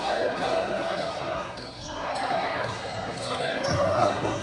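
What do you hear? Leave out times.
Basketball game in a school gymnasium: a basketball bouncing on the hardwood floor among the players' and spectators' voices, echoing in the large hall.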